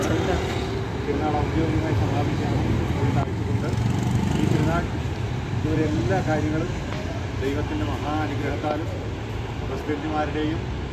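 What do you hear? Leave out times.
A voice chanting a prayer in short sung phrases with pauses between them, over a steady low rumble of road traffic.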